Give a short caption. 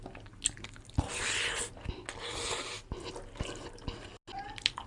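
Close-up eating by hand: fingers squishing and mixing rice into oily chicken curry gravy, with wet chewing and mouth clicks.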